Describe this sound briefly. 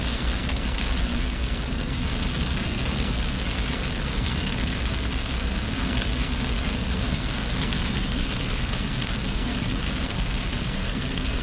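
Steady cabin noise of a car driving on a wet road in heavy rain: a low engine and road rumble with tyre hiss and rain on the windshield.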